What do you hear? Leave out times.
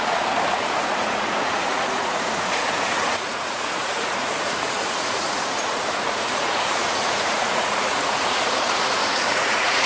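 Steady city street noise.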